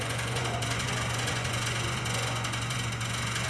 Bench, Seattle, WA, USA - Out of Control Bench Rattle
Crazy bench freak out, clacking and rattling in a room full of passengers aboard the Bremerton Ferry, Seattle, WA. Everyone was transfixed on the bench, almost no talking.
Sony PCM-D50
13 August 2013